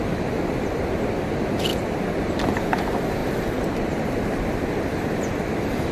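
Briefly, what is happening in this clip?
Steady outdoor background rumble, even and unchanging.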